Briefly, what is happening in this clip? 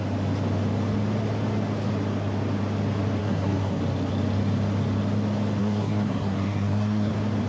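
Engine of a railway track tamping machine running steadily, a constant low hum with no change in speed.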